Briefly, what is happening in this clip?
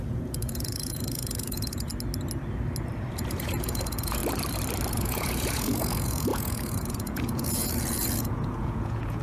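Handling noise from an angler's rod and reel as a hooked carp is played in close, a steady low drone with scattered clicks.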